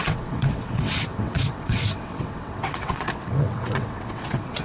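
Hands handling soft pastel sticks and paper on a work table: scattered light taps and brief rustles, irregular, several a second at times.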